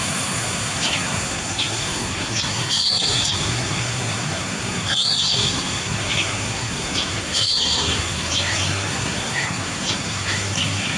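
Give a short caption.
Small birds chirping and calling in short, separate bursts over a quiet background.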